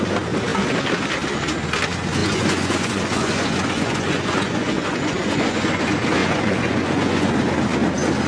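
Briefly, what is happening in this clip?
Caterpillar bulldozer's diesel engine running steadily under load while its steel tracks clatter over a row of motorcycles, crushing them with a continuous crackle and crunch of breaking metal and plastic.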